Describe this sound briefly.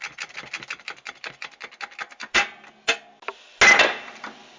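Metal-on-metal knocks and clicks as a steel punch in a press drives the shaft and bearing out of an aluminium gear housing. A rapid rattling comes first.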